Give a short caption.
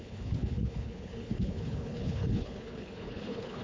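Small ride-on miniature railway locomotive running along ground-level track.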